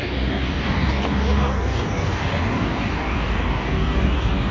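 Road traffic on a town street: a steady rumble and hiss of passing vehicles.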